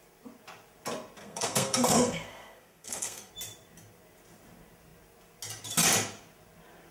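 Cast-iron doors of a brick wood-fired kitchen range being opened and handled: short metal clanks and scrapes in a few bursts, the loudest about five and a half seconds in.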